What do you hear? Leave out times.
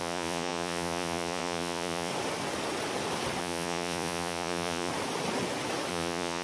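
Water rushing steadily through a breach in a beaver dam, the pond behind draining through the gap in a churning white-water torrent.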